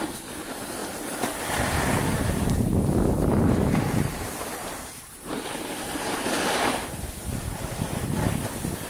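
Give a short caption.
Wind buffeting the microphone while skiing downhill.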